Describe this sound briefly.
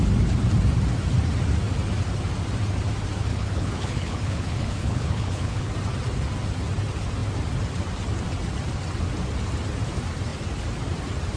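Steady rain, an even hiss of falling drops.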